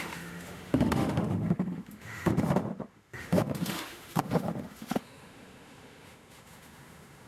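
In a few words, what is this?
water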